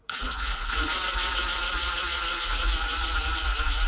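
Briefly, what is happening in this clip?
Power drill driving a self-drilling screw through sheet metal, cutting its own hole.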